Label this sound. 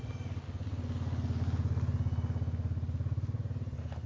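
vehicle engine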